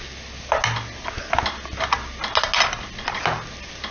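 A string of light, irregular clicks and taps as an eye gaze tablet is handled and its orientation adjusted on a wheelchair mount's device holder.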